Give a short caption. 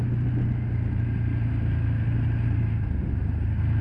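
Can-Am Commander 1000 side-by-side's V-twin engine running under way on a gravel road, heard from inside its open cab over steady ride noise.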